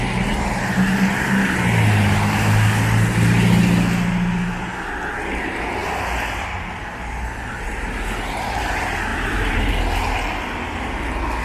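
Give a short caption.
Town-centre road traffic: a steady hum of cars.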